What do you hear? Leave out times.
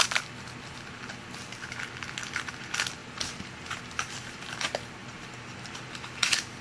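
Shopkins plastic blind basket being opened by hand: scattered clicks and crackles of the plastic packaging.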